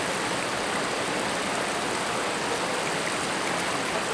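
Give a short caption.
Shallow rocky creek rushing steadily over boulders and stones, an even, unbroken wash of running water.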